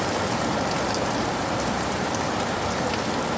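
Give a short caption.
Steady rainfall.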